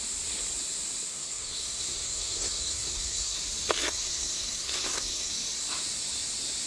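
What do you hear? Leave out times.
Chef's knife cutting a fresh bamboo shoot on a wooden cutting board.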